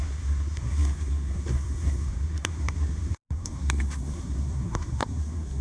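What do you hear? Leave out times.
Low, steady rumble of a sleeper-train carriage rolling along the track, heard from inside, with scattered sharp clicks and creaks.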